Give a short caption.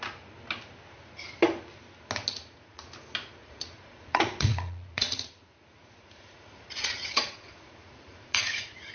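Cumin and black mustard seeds crackling and popping in hot oil in a metal kadhai, the tempering (tadka) stage of cooking. Irregular sharp pops, some in quick clusters.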